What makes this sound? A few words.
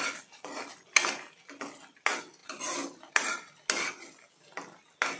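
spoon scraping pan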